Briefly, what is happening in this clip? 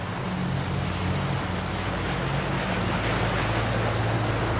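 Motorboat engine running steadily under way, with water rushing and splashing along the hull and wind on the microphone.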